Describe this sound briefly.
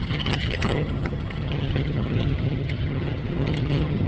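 Wind buffeting the microphone and tyres rolling over a gravel path during a fast downhill ride, with a few short clicks scattered through.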